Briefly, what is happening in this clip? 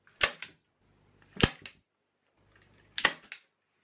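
Sharp hammer taps on a leather shoe upper stretched over the last.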